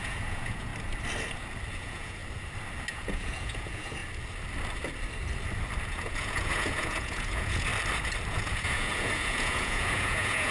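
Wind rumbling on the microphone aboard a small sailboat, with a few light clicks and knocks as lines are hauled on deck.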